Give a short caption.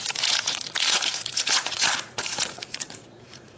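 Foil wrapper of a trading-card pack being torn open and crumpled.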